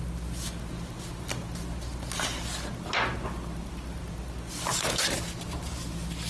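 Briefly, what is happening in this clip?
Paper pages of a printed workbook handled and turned.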